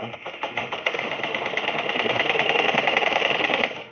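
Sewing machine running and stitching a seam: a rapid, even mechanical rattle that starts slowly, picks up speed after about a second, runs steadily, then stops suddenly near the end.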